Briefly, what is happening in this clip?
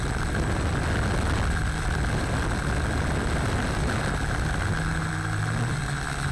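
Tarot Y550 hexacopter's motors and propellers running steadily in flight, heard from a camera mounted on the airframe, over a constant low rumble.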